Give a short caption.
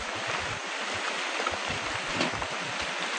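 A rain downpour setting in.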